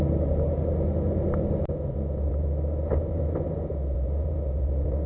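Off-road 4x4's engine running, a steady low rumble, with a few faint clicks.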